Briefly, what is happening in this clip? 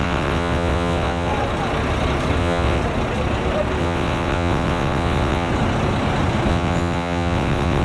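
Steady roadside traffic and engine noise.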